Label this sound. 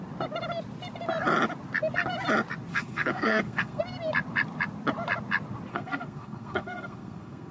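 duck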